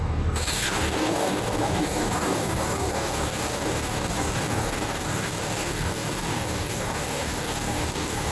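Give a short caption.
CNC plasma cutting table at work: a steady machine hum with air hiss, broken by a few abrupt changes.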